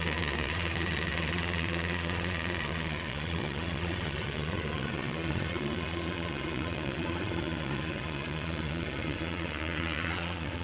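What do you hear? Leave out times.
Auto-rickshaw's small engine running as it drives along, heard from inside the open cabin as a steady drone with road noise.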